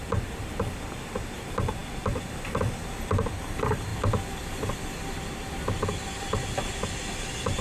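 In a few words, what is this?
footsteps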